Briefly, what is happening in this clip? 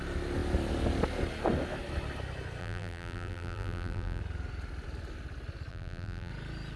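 Motorbike ridden along a road, with its engine and wind rushing over the microphone.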